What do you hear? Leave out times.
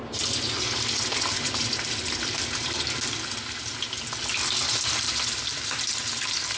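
Chicken lollipop pieces frying in hot oil in a nonstick pan.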